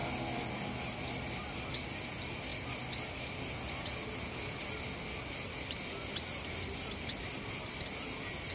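A steady, high-pitched chorus of chirring insects.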